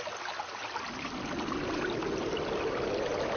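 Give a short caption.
Steady rushing noise like a flowing stream.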